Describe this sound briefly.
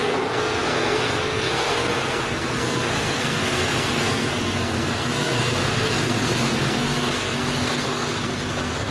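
A pack of crate-engine V8 dirt late model race cars running laps together.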